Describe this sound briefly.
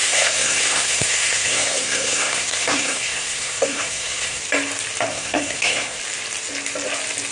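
Chopped ginger and garlic with whole spices sizzling in hot coconut oil in a non-stick kadai, stirred with a steel spoon that scrapes and ticks against the pan now and then.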